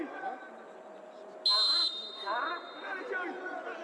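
Referee's whistle blown once, a short shrill blast of about half a second a little under two seconds in, signalling that the penalty kick may be taken. People's voices call out around it.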